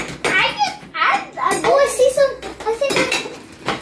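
Serving spoons and a slotted spatula clinking and scraping against a plate and bowls as popcorn is scooped up, in short irregular clatters. Children's voices and exclamations come in and out over it.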